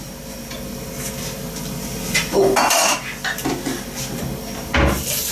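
Dishes and tea things clinking and knocking as they are put away: a short run of clatter about halfway through and a sharper knock near the end.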